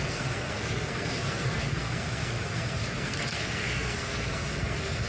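Steady low hum of a large hall's room tone with faint, scattered rustles of Bible pages being turned.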